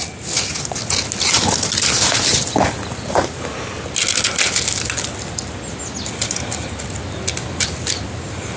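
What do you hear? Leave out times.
Dry dead grass and brittle stems rustling and crackling as they are pushed aside and brushed against, in several bursts.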